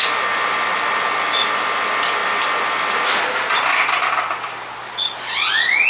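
A steady hum with several held tones stops about halfway, followed by a short patch of clicks. Short high bird chips come now and then, and a quick rising call sounds near the end.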